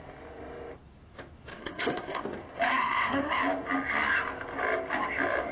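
Vintage G.I. Joe Trouble Shooter talking communication box playing back a recorded voice phrase slowly, scratchy and garbled, with a sharp click a little over one and a half seconds in. The slow speed comes from the old, worn voice unit.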